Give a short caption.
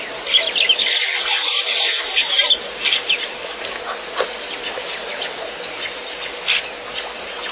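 Waterhole ambience: many short, sharp chirps and clicks scattered irregularly.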